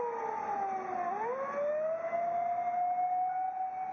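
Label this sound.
siren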